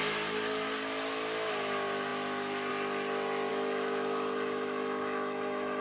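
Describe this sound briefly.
Chevrolet ZZ632 big-block V8 in an OBS pickup at full throttle on a drag-strip pass, fading as the truck pulls away down the track. Its note holds steady.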